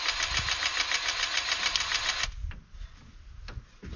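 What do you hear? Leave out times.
Battery-powered grease gun running in a rapid pulsing whir, pumping grease into the corn head's fittings.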